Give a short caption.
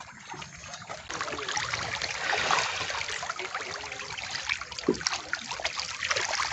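Water splashing as a dense school of tilapia thrashes at the surface of a floating net cage.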